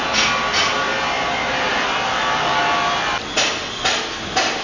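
Hammer blows on a building renovation site, about two a second: two early, then a run of four starting just before the end, with a steady scraping work noise in between.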